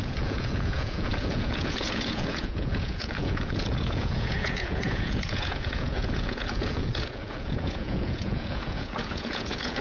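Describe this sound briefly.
Mountain bike clattering and rattling over a rocky, gravelly trail, with many irregular sharp knocks from the frame and wheels and tyres crunching on loose stones, under steady wind buffeting on the camera microphone.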